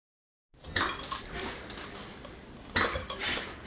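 A French bulldog making a few short sounds over a steady hiss, one near the start and a stronger one near three seconds. The audio starts about three-quarters of a second in.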